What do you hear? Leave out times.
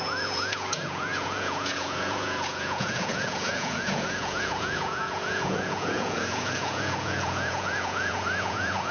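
Fast yelp siren of an armoured police water-cannon truck.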